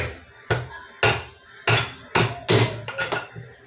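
A knife chopping hard into a pumpkin on a kitchen counter: about seven sharp, heavy chops at an uneven pace, roughly one every half second.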